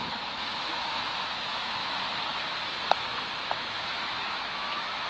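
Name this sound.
croquet mallet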